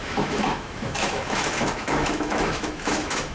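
Plastic Lego bricks being pulled apart and dropped onto loose piles: a string of light clicks and clatters, the loudest about two seconds in.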